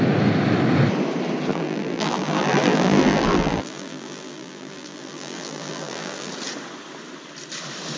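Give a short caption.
Small waves breaking and washing up a shingle beach.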